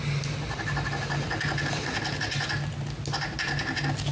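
Scratch-off lottery ticket being scratched, the coating scraped off in rapid short strokes in two spells with a brief pause about three seconds in.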